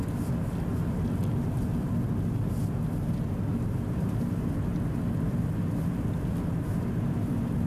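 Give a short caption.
Steady car cabin noise while driving at an even speed: engine and tyre rumble, low and unchanging.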